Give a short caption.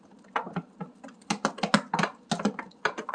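Wooden spoon beating a raw egg in a dish.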